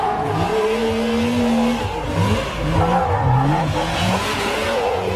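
Sport side-by-side UTV engine revving up and down as it spins donuts on loose dirt, over the steady hiss of its spinning tyres throwing dirt.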